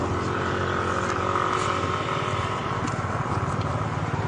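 A motor vehicle's engine running steadily, its regular throb growing louder near the end.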